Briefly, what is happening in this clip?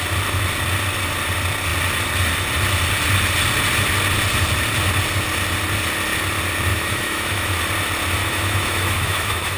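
Go-kart engine running continuously as the kart laps the track, heard from an onboard camera: a steady low drone with a rushing noise over it, and a faint rise and fall in pitch now and then.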